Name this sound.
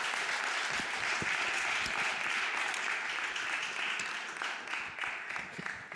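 applause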